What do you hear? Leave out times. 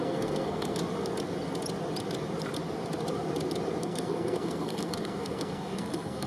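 G-scale model trains rolling on outdoor track.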